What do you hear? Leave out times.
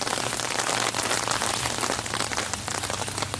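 Steady rain falling on open water: a dense, even patter of many small drops hitting the surface.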